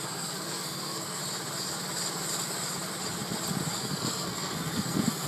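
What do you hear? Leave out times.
Diesel mini combine harvester running steadily as it cuts and threshes grain, growing louder as it comes closer.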